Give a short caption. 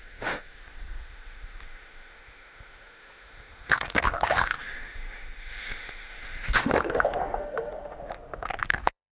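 Pool water sloshing and gurgling over an action camera held at the waterline, with repeated louder splashes as the water washes over it and it dips under.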